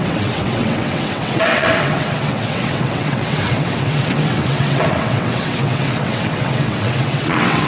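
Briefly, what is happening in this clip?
Chalkboard duster wiping a blackboard: a steady dry rubbing.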